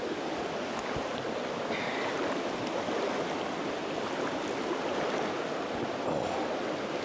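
Steady rush of river water running over a shallow rapid.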